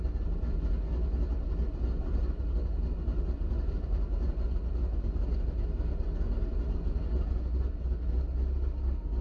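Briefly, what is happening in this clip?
Procharger-supercharged V8 of a C6 Corvette Grand Sport, heard from inside the cabin.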